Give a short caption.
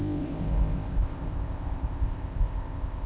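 Car engine and road noise heard from inside the cabin while driving slowly in town.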